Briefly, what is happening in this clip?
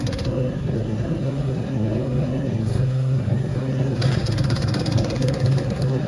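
2004 Ford Mustang Mach 1's 4.6-litre DOHC V8 running at idle, heard from under the car.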